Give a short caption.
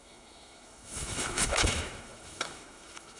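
A golf iron swung and struck off an artificial hitting mat: the swish of the club coming down.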